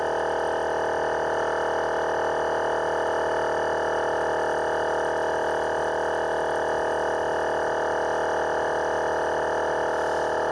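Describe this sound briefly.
12 V twin-cylinder portable air compressor running steadily, a constant loud mechanical drone, as it pumps up a car tyre with the pressure climbing toward 40 PSI.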